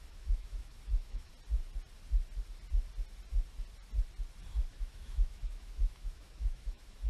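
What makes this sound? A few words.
microphone handling noise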